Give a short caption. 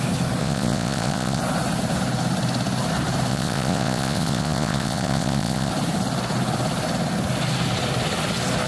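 RAF Westland Sea King helicopter running on the ground, its twin Gnome turboshaft engines and turning rotors making a steady, unchanging drone.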